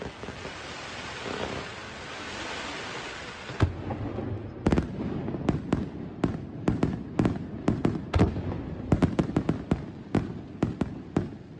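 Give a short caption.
Fireworks display.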